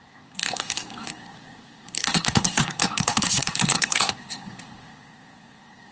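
Typing on a computer keyboard: a few keystrokes about half a second in, then a quick run of keystrokes from about two seconds to just past four seconds, entering a login email and password.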